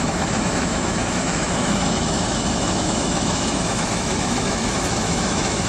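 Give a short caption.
Preet 987 combine harvester running steadily as it cuts standing wheat, a constant engine drone.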